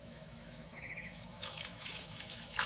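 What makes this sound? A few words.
monkey footsteps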